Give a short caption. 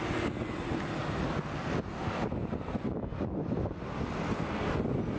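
Wind buffeting the microphone over steady street traffic noise.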